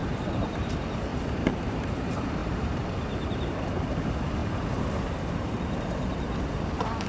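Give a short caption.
Steady city traffic noise, with a few brief sharp knocks scattered through it.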